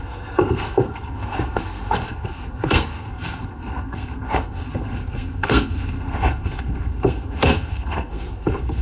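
Gloved hands handling a diesel heater unit and its fittings on a workbench: rubbing and shuffling, broken by a few sharp clicks and knocks, the loudest about two and a half, five and a half and seven and a half seconds in.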